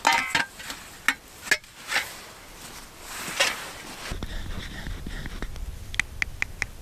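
Cutlery and a camp plate clinking as they are handled. Then a drink stirred in a cup, the stirrer ticking rapidly against the cup's side, about seven clinks a second, over a low rumble.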